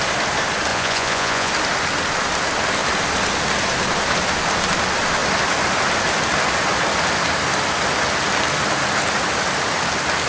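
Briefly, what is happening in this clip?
Steady rain falling, an even hiss of drops.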